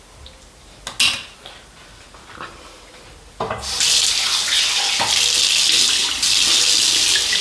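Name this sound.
water tap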